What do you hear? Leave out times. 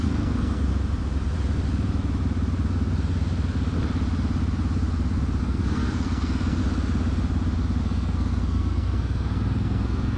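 Motorcycle engine running under way, with wind rushing over the microphone.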